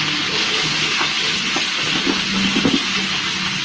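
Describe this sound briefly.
Meat sizzling in hot oil in a frying pan over a wood fire.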